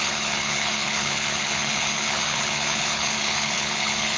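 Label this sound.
power tool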